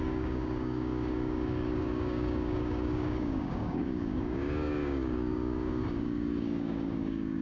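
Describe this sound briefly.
Yamaha dirt bike engine running at a steady cruising speed on pavement.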